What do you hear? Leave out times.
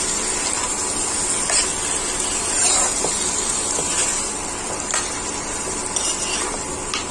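Raw mutton pieces sizzling in hot oil and spice paste in a kadai while a spatula stirs and turns them, with a few sharp taps and scrapes of the spatula against the pan.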